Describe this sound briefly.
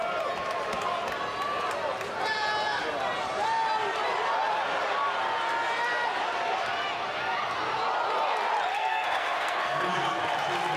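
Indoor arena crowd: many voices talking and calling out at once.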